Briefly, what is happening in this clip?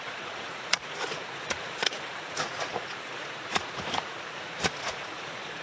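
Shovel digging into rocky, sandy ground: irregular scrapes and knocks of the blade against stones, and dug material tipped into a plastic bucket.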